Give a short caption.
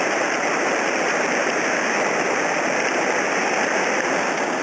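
Heavy whitewater of a river rapid rushing steadily and evenly, with no break.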